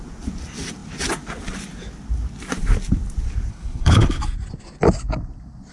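Handling noise from the camera on block paving: light rustling and scraping, then a loud knock and scrape about three and a half seconds in as it is grabbed and moved, and a sharp click about a second later as it is set down.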